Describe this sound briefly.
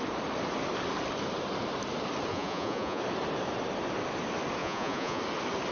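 Mountain river current rushing steadily over rocks, a constant even roar of moving water.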